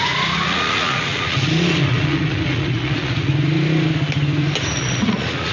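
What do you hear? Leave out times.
Street traffic: a motor vehicle's engine running close by, its pitch wavering up and down.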